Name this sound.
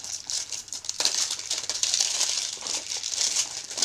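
packaging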